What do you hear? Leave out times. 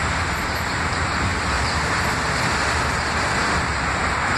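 Steady rumble of a distant subway train running on the elevated tracks, mixed with wind on the microphone.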